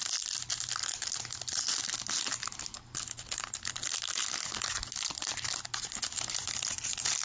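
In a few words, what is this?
foil wrapper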